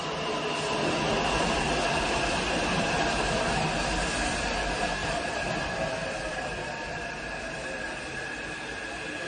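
A sustained rumbling, hissing subway-train sound with steady high-pitched tones over a low rumble. It opens a jazz piece built on everyday 'found sounds', swelling in just before the start and easing slightly in the second half.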